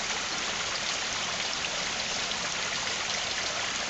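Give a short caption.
Small rocky stream trickling and splashing down a short cascade between boulders, a steady, even water sound.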